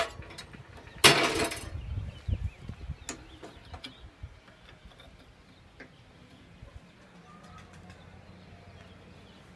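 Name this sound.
hacksaw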